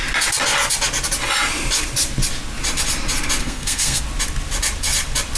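Felt-tip marker writing on paper in many short, scratchy strokes.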